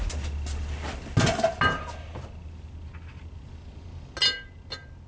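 Steel ball bearing and metal engine parts clinking as they are handled and fitted against the moped engine case: four clinks, two about one and a half seconds in and two more near four and a half seconds, the louder ones ringing briefly.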